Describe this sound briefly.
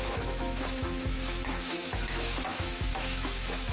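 A wooden spatula stirs sauce-coated shrimp in a nonstick grill pan over low heat. The spatula scrapes and taps irregularly against the pan over a light, steady sizzle.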